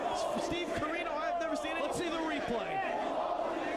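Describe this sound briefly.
Wrestling arena crowd cheering and shouting.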